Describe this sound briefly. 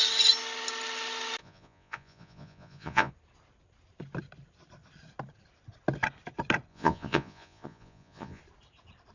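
A few short bursts from a handheld power tool driving into wood.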